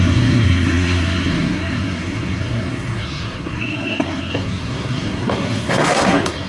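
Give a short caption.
Handling noises from a hammer drill and its moulded plastic carry case.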